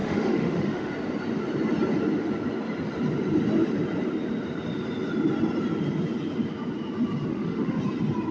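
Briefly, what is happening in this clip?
R211 subway train pulling into the station, its wheels rumbling along the rails.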